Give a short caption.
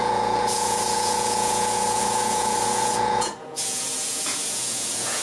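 Gravity-feed airbrush hissing steadily as it sprays paint onto a model part.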